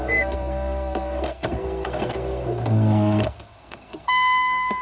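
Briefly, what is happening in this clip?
Infiniti M45 cabin electrics as the push-button ignition is switched on.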